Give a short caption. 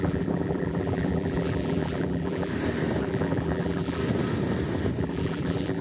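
Motorcycle being ridden at a steady cruise: the engine's even drone mixed with wind and road noise, with no change in speed.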